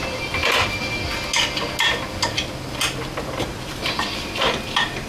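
Sharp metallic clicks of a wrench fitted with a crow's foot being worked on the snowmobile's Y-pipe nuts, about ten of them at uneven spacing.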